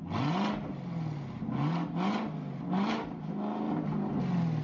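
2018 Camaro ZL1's supercharged 6.2 L V8 revved in a string of quick throttle blips, heard through a Corsa Extreme NPP catback exhaust. Each blip rises and falls in pitch.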